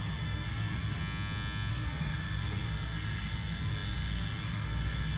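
A handheld Dremel rotary tool, used as a dog-nail grinder, running steadily: an even motor whine with many overtones, without change.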